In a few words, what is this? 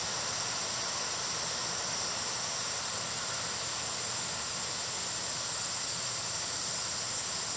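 hiss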